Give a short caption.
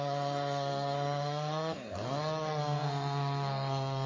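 Large long-bar chainsaw running at high revs, sawing through oak with a steady engine note.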